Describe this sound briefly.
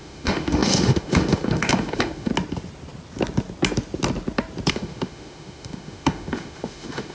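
Handling noise as an iPad in its case and a folded cereal-box cardboard stand are moved about on a fabric pad.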